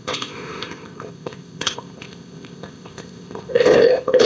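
Sipping a drink through a metal straw from a glass jar: small mouth and straw clicks, then a louder sucking slurp near the end.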